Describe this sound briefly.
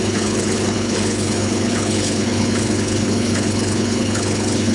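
Body sculpting machine's vacuum rotating handpiece running on the skin, its motor and suction pump giving a steady, even hum.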